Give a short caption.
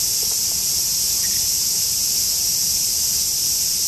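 A chorus of cicadas buzzing steadily, a dense high-pitched drone.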